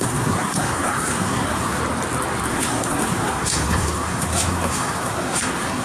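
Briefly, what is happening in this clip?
A steady crackling hiss with a few sharp clicks.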